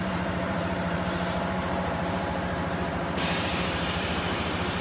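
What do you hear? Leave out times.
Semi-automatic PET bottle blowing machine running its pneumatic cycle.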